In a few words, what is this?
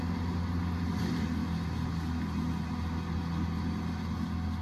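compact track loader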